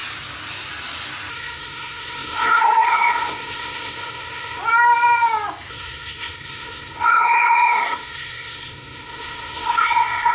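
A cat being bathed with a shower head meows four times, each a long call that rises and then falls in pitch, about every two and a half seconds, over a steady faint hiss.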